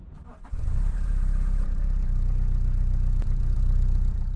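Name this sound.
car engine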